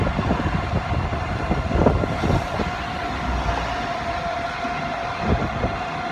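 Motorized tricycle running at a steady speed along a road, its motor holding one steady hum, with wind rumbling on the microphone and a few small bumps.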